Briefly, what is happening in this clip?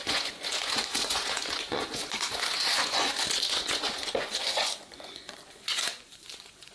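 Foil trading-card pack wrappers crinkling and rustling as they are handled and lifted out of a cardboard box, with irregular crackles and a few sharp clicks.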